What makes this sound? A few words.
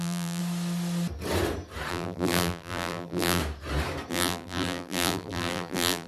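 handsaw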